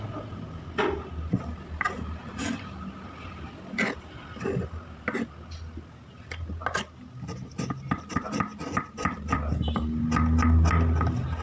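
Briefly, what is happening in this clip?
Kitchen knife slicing spring onion and garlic on a wooden cutting board.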